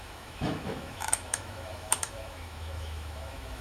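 A handful of faint, sharp clicks from computer keys being pressed to copy a file, in two small clusters about one and two seconds in.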